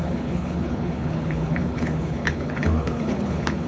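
A few faint, scattered clicks of a small screwdriver working the set screw of a Nakamichi banana plug down onto bare copper speaker wire, over a low steady hum.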